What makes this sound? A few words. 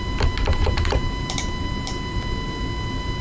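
computer keyboard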